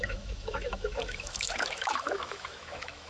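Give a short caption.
Wooden paddle dipping into river water as a boat is paddled, with irregular splashes and drips.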